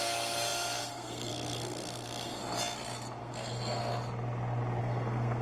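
Table saw with a dado blade cutting a finger-joint notch in a board, the high whine of the cut ending about half a second in. The saw keeps running with a steady hum, with lighter scraping of wood against the blade until about three and a half seconds in.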